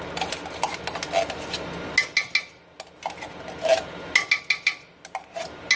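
Metal spoon scraping tomato paste out of a tin can, with irregular clinks and taps of the spoon against the can.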